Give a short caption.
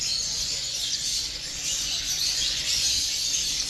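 Many small cage finches chirping together in a busy, continuous chatter of high twitters, over a steady low hum.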